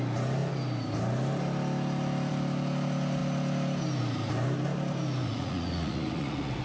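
Detroit Diesel two-stroke V engine running with no exhaust fitted. It is revved up and held for about two seconds, dropped back to idle, then blipped up twice more.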